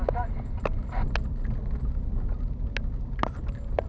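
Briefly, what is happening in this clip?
Car driving over a rough unpaved road, heard from inside the cabin: a steady low rumble with frequent sharp clicks and knocks from the bumpy surface.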